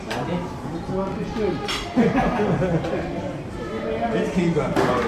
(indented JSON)
{
  "title": "Krems an der Donau, Österreich - Inn",
  "date": "2013-05-08 12:00:00",
  "description": "Lunch's served at an inn in Krems, next to the public spa; the clutter of the plates, cutlery, & the conversation of the guests make a wonderful piece in an instant",
  "latitude": "48.41",
  "longitude": "15.60",
  "altitude": "194",
  "timezone": "Europe/Vienna"
}